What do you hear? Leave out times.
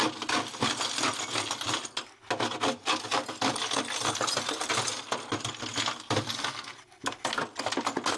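Metal screwdriver tip chipping and scraping ice out of a plastic freezer floor: rapid sharp taps and scrapes, with a few short pauses. The freezer bottom is iced up solid from condensate that could not drain.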